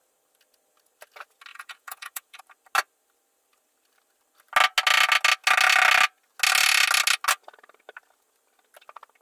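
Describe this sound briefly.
Cloth headliner fabric being handled and pressed against the car's sheet-metal body: rustling and scraping.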